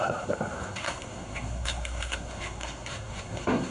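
Small scattered clicks and clatter of AAA batteries being loaded into the slim tube of a General cordless screwdriver and its end cap being fitted and screwed on. A short vocal murmur near the end.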